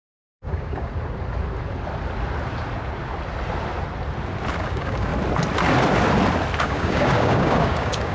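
After a brief silence, steady outdoor wind and surf ambience. From about five seconds in there is louder rustling of palm fronds, with several sharp snaps, as coconuts are worked free at the top of a coconut palm.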